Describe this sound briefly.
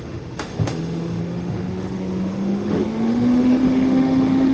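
Distant recycling truck's engine revving up.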